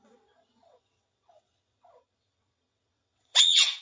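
Indian ringneck parakeet giving one loud, short screech near the end, its pitch rising and then falling, after a few faint soft sounds.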